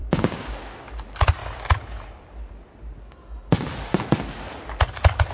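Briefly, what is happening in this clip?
Aerial firework shells bursting overhead: a rapid, irregular series of sharp bangs, many in quick pairs and clusters, each trailing off in a rolling echo.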